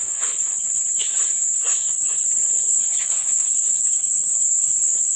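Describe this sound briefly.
Insects, crickets or cicadas, keeping up one steady high-pitched drone.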